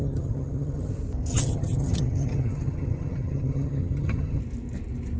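Steady low road rumble of a car in motion, engine and tyres heard from inside the cabin, with a couple of faint clicks about one and a half seconds in.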